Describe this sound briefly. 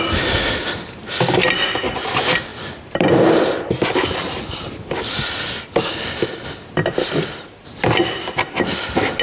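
Loose steel jaws of a four-jaw lathe chuck being set down into a plastic wash tub, clinking and scraping against the rusty chuck body and each other. It comes as a series of metallic clinks with short ringing, in clusters.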